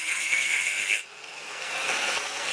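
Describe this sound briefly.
Angle grinder with a cutoff disc cutting through a steel bracket clamped in a vise, a steady high-pitched grinding.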